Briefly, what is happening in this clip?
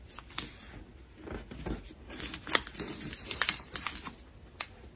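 Kami origami paper being folded and creased by hand: faint, irregular rustles and crinkles, with short sharp clicks as creases are pressed down.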